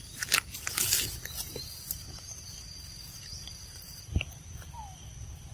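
Scattered light rustles and clicks, with one sharper knock about four seconds in, over faint outdoor ambience.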